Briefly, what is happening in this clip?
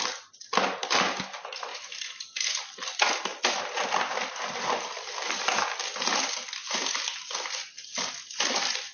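Hands crushing and crumbling brittle dry chunks of khadi mitti (white chalk clay) in a plastic basin: a dense run of dry crunching and crackling.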